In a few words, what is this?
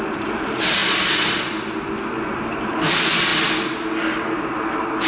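filling machine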